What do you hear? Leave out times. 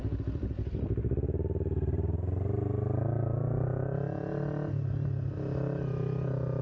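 Kawasaki Ninja 250R's parallel-twin engine running while ridden, the revs rising and falling through gear changes.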